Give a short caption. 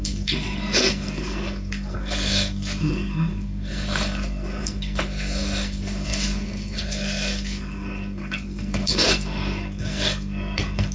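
Crisp fresh napa cabbage leaves and herbs rustling and snapping as they are picked and folded into a wrap by hand: a run of small crackles and clicks.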